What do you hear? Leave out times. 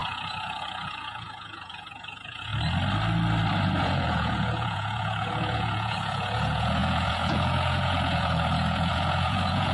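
Kubota 45 DI four-wheel-drive tractor's diesel engine labouring as it hauls an overloaded trailer of potato sacks through soft field soil, its note swelling and easing.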